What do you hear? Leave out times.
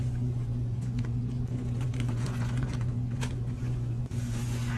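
Top-loading washing machine running with a steady motor hum.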